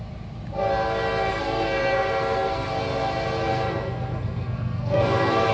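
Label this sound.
freight train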